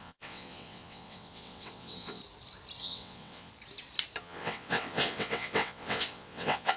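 Popcorn kernels popping in a covered metal pot on a small alcohol can stove: sharp, irregular pops that start about halfway through and come faster and faster. Before that, a few high birds chirp.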